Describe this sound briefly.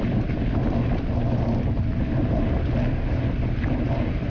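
Wind buffeting the microphone of a bike-mounted action camera while riding an electric mountain bike, mixed with the rumble of knobby fat tyres rolling over a dirt trail, steady throughout.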